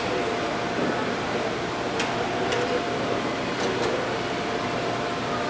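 Assembly-plant floor noise: a steady mechanical drone with a constant hum tone underneath, and a few short sharp metallic clicks around the middle.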